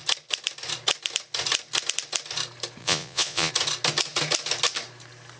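Smith Corona Electra semi-electric portable typewriter typing, its electrically driven keys striking in a quick run of sharp clacks, several a second, over the steady low hum of its motor. The key strikes stop about four and a half seconds in, leaving the hum.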